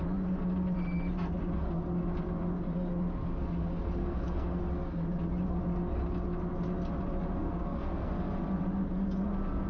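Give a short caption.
Peugeot 205 Rallye Group A's four-cylinder engine running hard at high revs on a rally stage.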